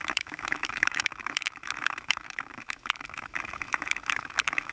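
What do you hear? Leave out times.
Rain pattering: a dense, irregular tapping that runs throughout, with a few brief lulls.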